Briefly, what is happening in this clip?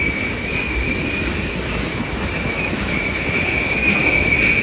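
Flatcars of a military freight train rolling past: a low rumble that swells and fades as cars go by, with a few sharp knocks from the wheels and a steady high-pitched squeal throughout.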